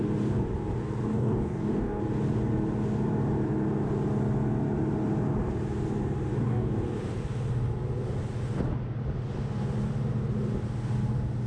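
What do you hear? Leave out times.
Outboard-powered center-console fishing boat running at speed, with wind buffeting the microphone.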